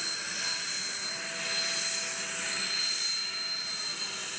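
Jet aircraft engines running as the plane taxies: a steady high-pitched whine over a loud rushing hiss.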